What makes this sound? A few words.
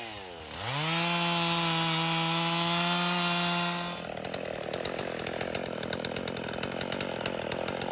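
chainsaw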